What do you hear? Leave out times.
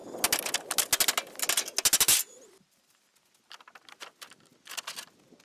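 Cordless reciprocating saw cutting into a pop-up camper's roof.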